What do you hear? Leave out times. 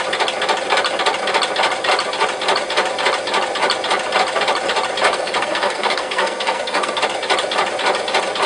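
Antique Lars Nilsson toy steam locomotive running on compressed air, its cylinders exhausting in a quick, even beat over the clatter of the spinning wheels and running gear.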